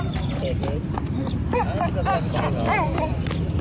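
Footsteps on a concrete road, a series of light knocks, with faint distant voices and a low steady outdoor rumble.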